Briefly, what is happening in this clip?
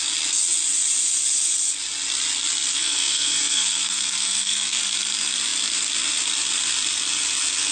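Electric angle grinder with a sanding disc running steadily at speed.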